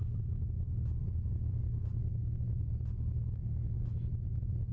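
Ikarus C42 microlight's engine and propeller droning steadily in flight, heard from inside the cockpit.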